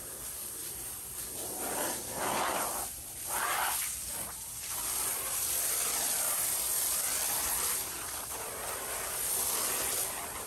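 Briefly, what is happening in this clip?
Water running steadily, rinsing grime off interior trim pieces.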